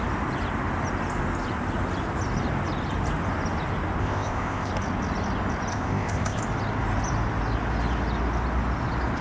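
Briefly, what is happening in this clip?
Steady rushing background noise with many brief, high-pitched chirps from small birds scattered throughout.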